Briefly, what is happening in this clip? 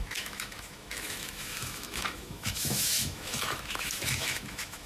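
Packaging of a diamond-painting canvas being unwrapped by hand: crinkling wrapping and tearing of sticky tape, in irregular rustles and small clicks.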